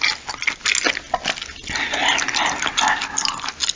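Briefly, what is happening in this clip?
Close-miked chewing of raw yellowtail sashimi: a steady run of many small, irregular mouth clicks as the slices are bitten and chewed.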